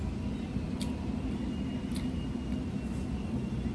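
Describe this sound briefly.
Steady low rumble of road traffic.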